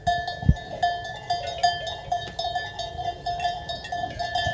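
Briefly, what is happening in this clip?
Cattle bells on collared cattle clanking and ringing almost without a break as the herd moves, with a few soft low thumps.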